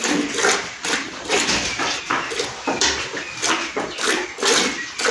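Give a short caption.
Cow being hand-milked into a metal pail.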